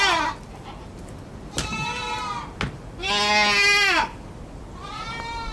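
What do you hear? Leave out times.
Goats bleating over and over.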